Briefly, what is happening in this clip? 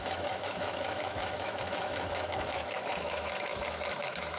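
Electric meat grinder running steadily while grinding hard lollipop candy: a constant motor hum with many small clicks and crunches as the candy is crushed to powder.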